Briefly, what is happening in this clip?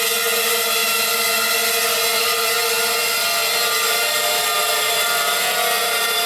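Racing quadcopter's four Emax MT2204 2300 kV brushless motors spinning Gemfan 5×3 three-blade props, giving a steady whine made of several tones.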